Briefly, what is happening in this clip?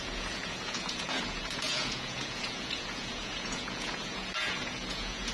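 Mung bean stew being stirred in a stainless steel wok as it simmers, a steady bubbling hiss. A utensil clinks sharply against the pan several times.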